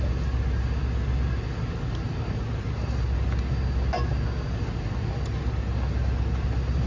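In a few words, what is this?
hand tools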